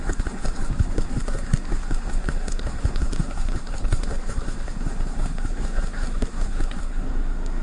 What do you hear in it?
Using My Inhaler
A short session of me shaking my inhaler, then using it. Apologies if it's a little quiet.